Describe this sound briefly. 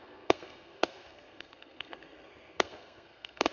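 Fireworks display: aerial shells bursting with sharp bangs at irregular intervals, several coming in quick runs of two or three, each trailing off in a short echo.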